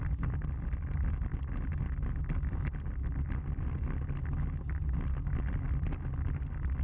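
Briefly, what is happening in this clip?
Vehicle driving on a gravel dirt road, heard from a camera on its front bumper: a steady low rumble of tyres and engine with wind on the microphone and frequent small ticks.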